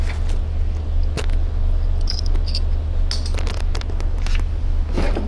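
Small parts and fittings handled on a workbench: scattered clicks and knocks, with a quick cluster about three and a half seconds in and another near the end, over a steady low hum.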